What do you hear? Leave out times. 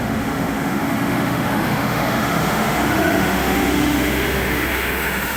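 Backhoe loader's diesel engine running as the machine drives slowly along, towing a light load.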